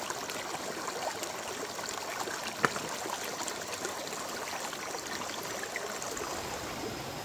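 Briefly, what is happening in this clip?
Shallow rocky stream running over stones.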